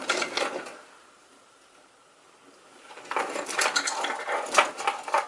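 Power supply cables and plastic connectors rattling and clicking as they are handled inside a metal PC case: a short run of clicks, a pause of about two seconds, then a longer stretch of busy rattling with a sharp click near the end.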